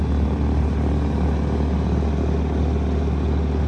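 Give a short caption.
Kubota B2301 compact tractor's three-cylinder diesel running steadily under load, with its PTO-driven rear snowblower churning and throwing snow.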